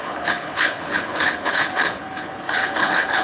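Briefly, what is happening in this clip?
A spoon scraping and stirring in a bowl, mixing melted chocolate into icing sugar for a chocolate icing.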